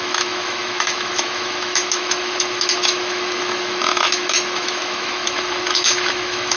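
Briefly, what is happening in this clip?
Fingernails picking at and peeling the clear security sticker off the edge of a plastic Blu-ray case, with irregular plastic clicks and crackles.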